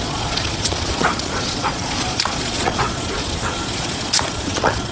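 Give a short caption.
Steady hiss and patter of a thin jet of water splashing into a plastic kiddie pool.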